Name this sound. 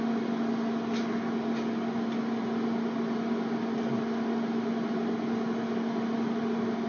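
welder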